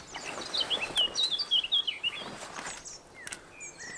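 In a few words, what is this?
bird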